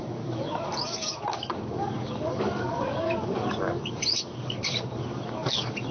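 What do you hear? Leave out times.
Pet parrots calling in an aviary: soft warbling chatter and scattered sharp clicks and high chirps.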